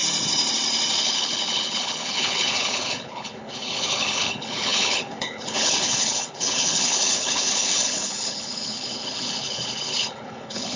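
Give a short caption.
A tool cutting into a piece of wood spinning on a lathe.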